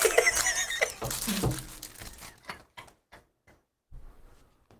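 A foil trading-card pack wrapper crinkling as it is peeled open, for about two and a half seconds. After that come a few faint clicks and taps as the stack of cards is handled.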